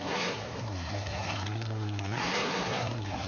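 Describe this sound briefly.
Formula Offroad buggy engine revving hard under full load as it climbs a steep sand slope with spinning tyres.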